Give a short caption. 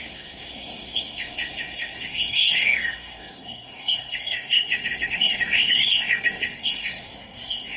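Red-whiskered bulbul singing: short phrases of quick repeated notes and sweeping whistles, one after another with brief pauses.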